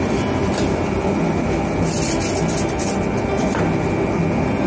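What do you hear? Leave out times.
A few sharp clicks and taps of a glass beaker and metal scissors and forceps being handled on a lab bench, over a steady background hum.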